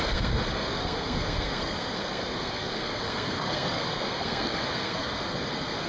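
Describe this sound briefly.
Fast-moving floodwater rushing steadily, an even wash of noise.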